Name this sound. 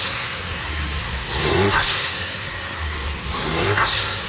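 car engine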